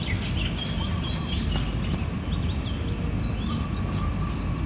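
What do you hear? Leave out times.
Small birds chirping in quick, short notes again and again over a steady low background rumble.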